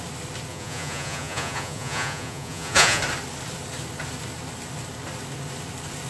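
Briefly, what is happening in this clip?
Spatula stirring vegetables in a steel skillet over a low, steady sizzle.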